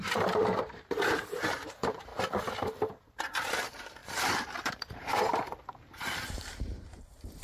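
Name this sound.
knocking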